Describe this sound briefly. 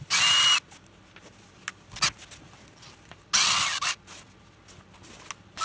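Cordless drill-driver running in a series of short bursts as it backs out the screws of an e-bike mid-drive motor casing; each burst spins up in a quick rising whine and holds a steady pitch. A few sharp clicks of small parts or tools set down on the wooden bench.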